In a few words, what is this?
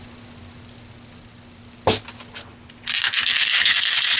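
dice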